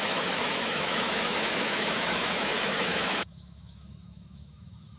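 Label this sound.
bird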